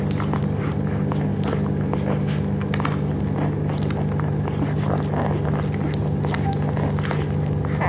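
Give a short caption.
Newborn Cane Corso puppies suckling at their mother's teats: a run of irregular wet clicks and smacks from their mouths, over a steady low hum.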